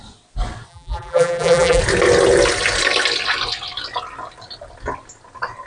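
Chopped red onions frying in hot oil in a pot, being sautéed toward golden: a hiss of sizzling that swells about one and a half seconds in and fades, with scattered crackles.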